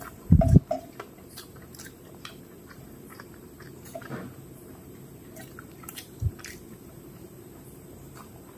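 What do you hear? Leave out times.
Close-miked sounds of a person eating rice and fish curry by hand: chewing, with scattered small clicks of mouth and fingers on the plate as the rice is mixed.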